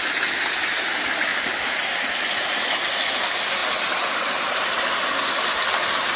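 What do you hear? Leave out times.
Steady rushing hiss of a small waterfall and its stream, with scattered light clicks and taps over it.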